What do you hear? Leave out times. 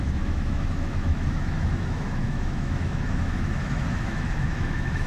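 Heavy truck's diesel engine running, heard from inside the cab while the truck creeps along with a long trailer.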